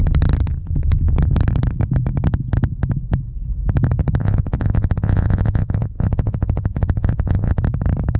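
A vehicle driving on a gravel road, heard from inside the cabin. A steady low rumble runs under dense, rapid, irregular clicking and rattling from the rough surface.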